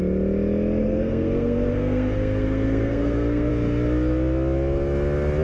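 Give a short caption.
Ducati Panigale engine under way, first at a steady engine speed.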